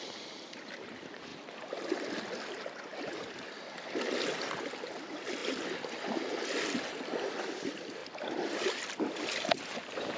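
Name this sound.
river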